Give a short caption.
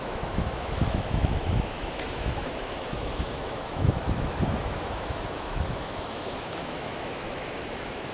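The Chewuch River at peak spring flow, rushing as a steady wash of white noise, with wind buffeting the microphone in low gusts.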